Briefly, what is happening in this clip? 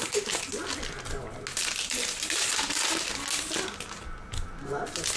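Foil trading-card pack wrappers crinkling and rustling in the hands in irregular bursts as packs are opened and handled.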